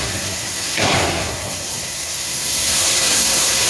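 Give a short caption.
Forging-roll machine working a red-hot steel bar.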